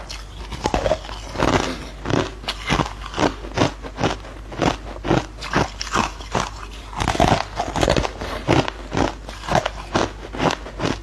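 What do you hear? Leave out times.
A person biting and chewing crunchy food close to the microphone.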